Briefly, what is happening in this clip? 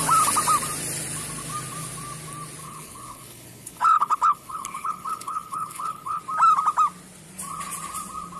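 Zebra dove (perkutut) singing: six loud clipped coos, each running on into a long, fast string of softer notes at one pitch.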